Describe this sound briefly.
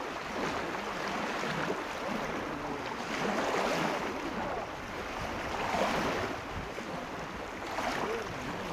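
Sea waves washing up on a beach.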